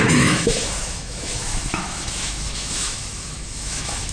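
A brief louder sound right at the start, then faint footsteps and rustling as a man moves across to a whiteboard.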